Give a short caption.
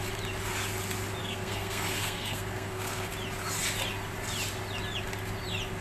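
Chicks peeping.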